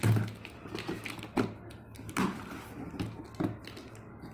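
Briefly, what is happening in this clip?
A knife slitting the packing tape on a cardboard shipping box, with scraping and rustling of the cardboard and several sharp knocks as the box is handled and its flaps are pulled open.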